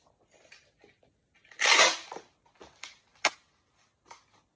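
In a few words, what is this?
packing tape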